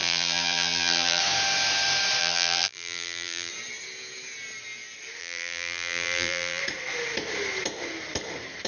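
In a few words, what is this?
power tool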